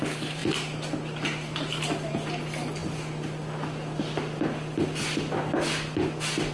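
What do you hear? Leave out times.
Metal spoon stirring pancake batter in a bowl, clinking and scraping against the sides in quick, irregular taps.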